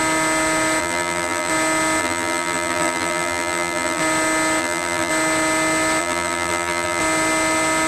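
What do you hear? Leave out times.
Steady, unchanging buzz of a Skywalker FPV plane's electric motor and propeller running at constant cruise throttle, heard over a constant hiss from the onboard recording.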